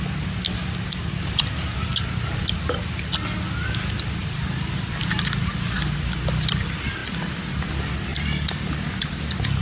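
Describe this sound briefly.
Close, crisp clicks and crunches of people biting into and chewing firm fruit, scattered irregularly, over a steady low rumble.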